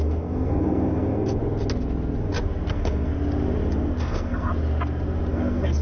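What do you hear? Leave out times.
Toyota LandCruiser engine running steadily under load while driving slowly along a soft sand track, with scattered sharp knocks and clicks from the vehicle jolting over the rough ground.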